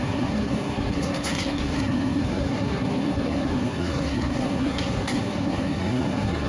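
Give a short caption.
Two hydraulic excavators' diesel engines running steadily at work, over the constant rush of a fast river, with a few sharp clicks and knocks.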